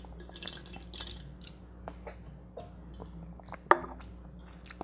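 Small wet clicks and liquid sounds as an aluminium can of iced tea is handled, then the can is set down on a wooden tabletop with one sharp knock just before four seconds in.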